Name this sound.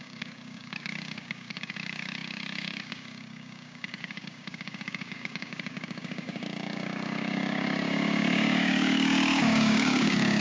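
go-kart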